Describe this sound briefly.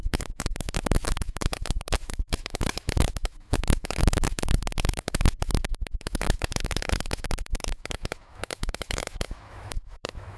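A two-metre machine-gun firecracker belt going off in a long, rapid, almost continuous string of sharp bangs.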